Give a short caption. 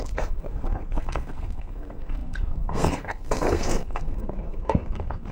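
A person slurping hot dry noodles close to a clip-on microphone.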